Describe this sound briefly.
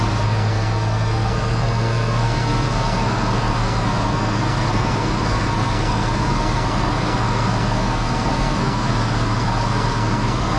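Fendt 926 Vario tractor's 6.9-litre six-cylinder diesel engine running steadily, heard from inside the cab, with a constant thin whine over the low drone.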